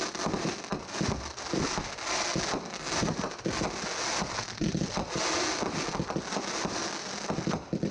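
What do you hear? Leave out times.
Aerial fireworks going off in a continuous finale: many bursts overlapping one another with crackling, without a break.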